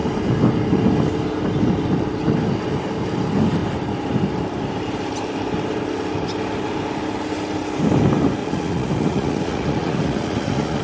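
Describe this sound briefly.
Boat engines droning steadily.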